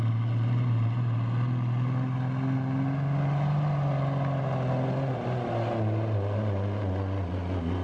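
Semi truck's diesel engine running hard under full load as it drags the pulling sled, a loud steady drone. Its note climbs a little, then drops back about five seconds in.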